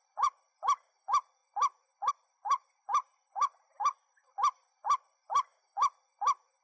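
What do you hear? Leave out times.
White-breasted waterhen calling.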